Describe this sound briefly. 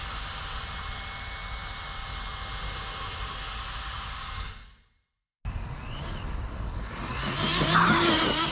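Steady background hiss with faint steady hums, broken by a short cut.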